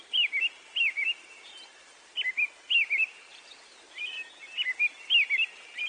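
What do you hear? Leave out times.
Birds chirping in scattered clusters of short, quick rising-and-falling notes over a steady background hiss.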